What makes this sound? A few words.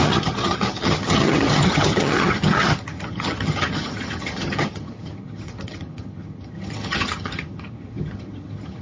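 plastic packaging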